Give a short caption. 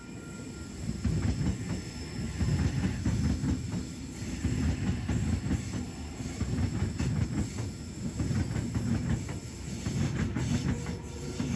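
A train passing close by, its wheels clattering over the rail joints in a fast, pulsing rhythm.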